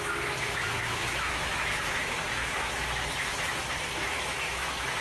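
Steady sizzling of food frying in pans on a gas stove, with a low steady hum underneath.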